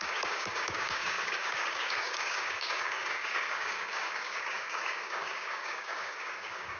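Audience applauding. A few sharp, close claps stand out in the first second, then it settles into steady clapping that slowly dies away.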